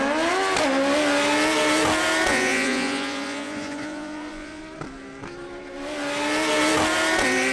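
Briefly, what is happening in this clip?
Suzuki Hayabusa and GSX-R1000 inline-four sportbike engines at full throttle on a quarter-mile drag run. The engine note climbs in pitch and drops back at each gear change.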